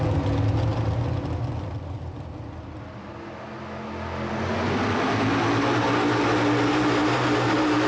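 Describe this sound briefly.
Economy hot rod pulling tractor's engine held at full throttle while it pulls the weight sled, loud and steady.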